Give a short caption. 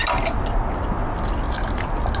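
A person chewing a mouthful of braised caramelized pork and eggs.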